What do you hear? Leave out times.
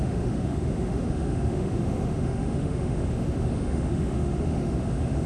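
Steady low rumble of a bus's engine and tyres on the road, heard from inside the passenger cabin while it drives along.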